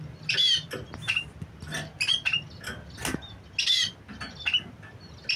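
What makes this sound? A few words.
finch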